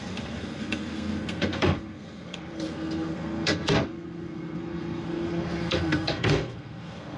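Wooden RV cabinet doors being opened and shut: three sharp knocks about two seconds apart, the last one preceded by a few lighter clicks.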